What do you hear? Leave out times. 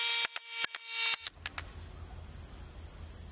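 Irregular small clicks and rattles.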